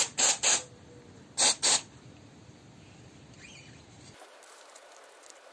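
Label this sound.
spray can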